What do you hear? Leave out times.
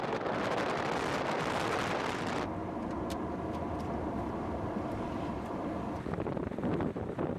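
Strong tornado winds blasting the microphone with a heavy, rushing noise.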